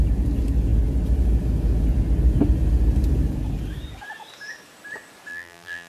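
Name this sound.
car, birds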